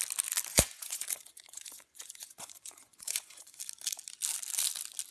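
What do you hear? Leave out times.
Plastic shrink wrap being torn and crinkled off a Blu-ray case: a dense, crackling rustle with many sharp snaps.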